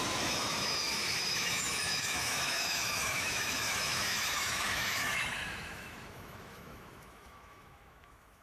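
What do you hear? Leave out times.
A PKP Intercity EU44 (Siemens Taurus ES64U4) electric locomotive hauling an EuroCity passenger train past at speed: a loud rush of wheels on rail with a repeatedly falling high whine.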